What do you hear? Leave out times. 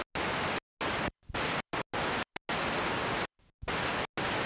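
Loud static hiss from a broken-up video signal, chopping on and off in about a dozen uneven bursts with brief dead-silent gaps between them.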